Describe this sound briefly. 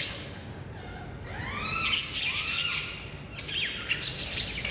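Pet parakeet calling: a run of short chirps and squawks with rising and falling pitch.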